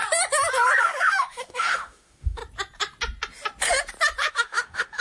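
People laughing: a high, wavering shriek of laughter, then a run of quick, short laughing bursts from about halfway in.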